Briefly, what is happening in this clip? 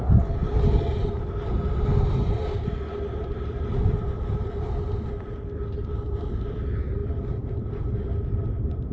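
Pro scooter wheels rolling across a hard tennis-court surface: a steady rumble with a faint humming tone from the wheels.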